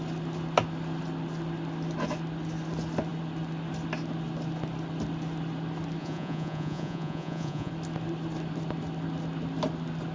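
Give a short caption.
Knife cutting raw chicken thighs off the bone on a bamboo cutting board: soft squishing and scraping of the meat, with a few sharp taps of the blade on the board. A steady low hum runs underneath.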